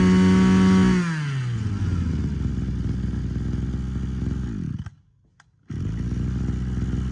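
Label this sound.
brush cutter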